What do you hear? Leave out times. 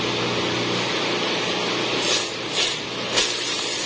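Forage chopper running steadily as napier grass stalks are fed into it, a constant hum under a loud hiss of cutting. The noise swells unevenly each time a handful of stalks goes through the blades.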